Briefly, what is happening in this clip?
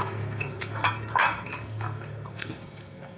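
Clinks and taps of ceramic plates and a drinking glass during a meal eaten by hand, with sharp clicks scattered throughout.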